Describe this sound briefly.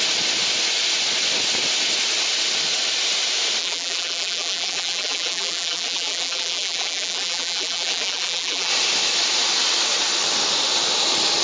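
Holzmann FKS 400VF-3200 panel saw running free with no cut.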